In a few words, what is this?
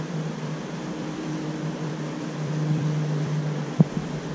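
mechanical hum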